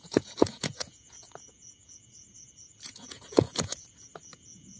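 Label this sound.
knife chopping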